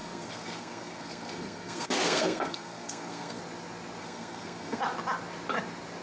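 A single loud, sharp burst of noise about two seconds in, dying away within half a second, then a few lighter knocks near the end.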